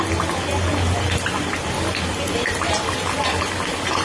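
Oil gently sizzling and crackling around a pastry chicken patty frying in a pan on a low flame, with scattered small pops, over a faint low hum.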